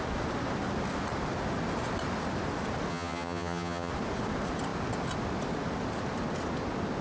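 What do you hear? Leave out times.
Scattered metallic clicks and clinks from hose and cable fittings being handled at the side of a camper.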